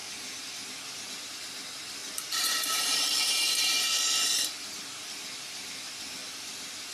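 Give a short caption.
2x72 belt grinder with a 60-grit aluminum oxide belt running over a 12-inch contact wheel.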